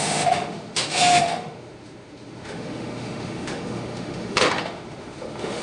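Water spraying in hissing bursts onto a plastic dish rack and steel dishwasher surfaces, with a quieter stretch in the middle.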